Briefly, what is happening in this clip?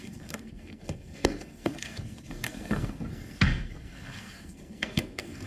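Irregular rustling, scraping and knocking of a car seat cover and its stiff plastic retainer piece being tugged and wrestled under the seat cushion of a Ford Interceptor driver seat.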